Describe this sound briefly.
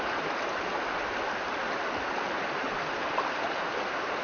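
Shallow, stony stream rushing and gurgling steadily, with salmon splashing as they fight upstream through the riffles.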